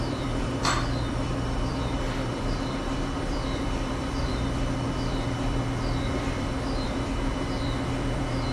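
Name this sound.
machine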